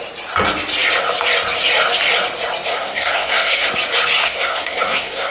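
Wooden spoon stirring and scraping around a nonstick saucepan of butter, sugar and water, a gritty rhythmic rasp as the sugar is worked until it dissolves.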